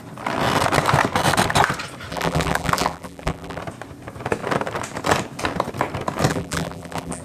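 A small advent calendar box and its packaging being opened by hand: irregular rustling with sharp clicks and taps.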